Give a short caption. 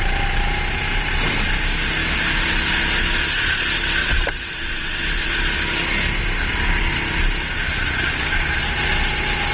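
Go-kart engine running at racing speed under a steady rushing noise, its pitch rising and falling through the corners.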